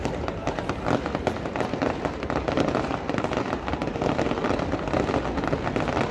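Fireworks display going off in a rapid, continuous barrage of sharp cracks and bangs, one after another with no pause.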